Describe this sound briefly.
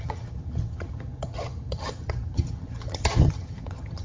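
Plastic shrink wrap crinkling and tearing as it is peeled off a box of baseball cards, with irregular handling clicks and rustles throughout.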